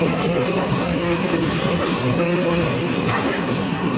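Toilet roll and kitchen towel bundling packaging machine running: a steady mechanical din over a constant motor hum, with a faint click about three seconds in.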